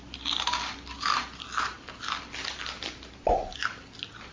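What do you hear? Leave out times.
A thin, crisp round cracker being bitten and chewed close to the microphone.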